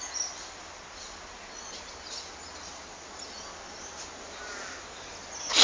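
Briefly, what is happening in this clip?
Birds calling outdoors.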